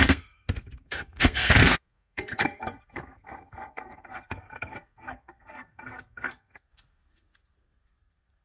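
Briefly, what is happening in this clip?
A cordless power tool runs in four short bursts, driving the bolts of a rear brake backing plate.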